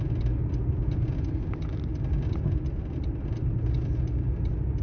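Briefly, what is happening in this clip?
Inside a car driving in city traffic: steady low engine and road rumble with a constant hum, and scattered faint clicks and rattles.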